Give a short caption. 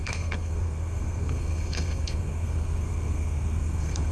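Scissors snipping handlebar tape.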